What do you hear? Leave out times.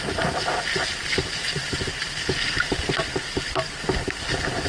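Mountain bike riding over a rough, muddy forest track: a steady rush of tyre noise, broken by sharp clacks and knocks as the bike jolts over ruts.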